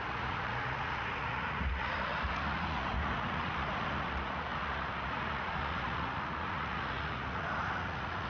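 Steady outdoor background noise with a faint low hum, broken by a few dull thumps about one and a half to two and a half seconds in as a man climbs up onto a trailered catamaran's hull.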